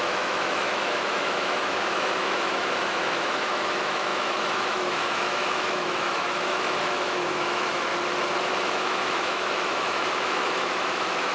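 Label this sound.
tractor engine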